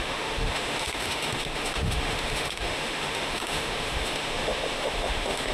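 A hooked black bass is landed in a wooden canoe, giving a few sharp knocks on the wooden boat as it is swung aboard and handled. Underneath runs a steady wash of water and wind.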